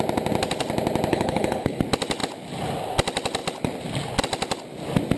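AK-74 Krinkov carbine firing on full auto: one long burst of about two seconds, then several shorter bursts of rapid shots.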